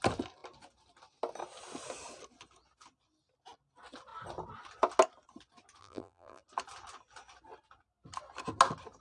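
Scattered clicks, knocks and scraping as the parts of an electric coffee grinder are worked at with a small tool to get a stuck part out. A few sharper knocks stand out, the loudest near the end.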